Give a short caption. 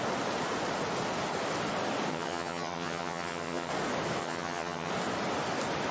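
Heavy rain falling, a dense, steady hiss with no single drops or thunder standing out.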